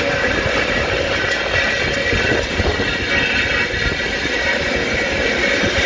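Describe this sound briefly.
Tractor engine running under a light load as it pulls a Wishek disc across ice, the disc blades clattering and scraping as they chip up the ice.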